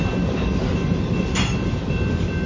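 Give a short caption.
Covered hopper freight cars rolling past at steady speed: a continuous rumble of steel wheels on rail, with steady high-pitched tones over it and a few sharp clicks as wheels cross rail joints.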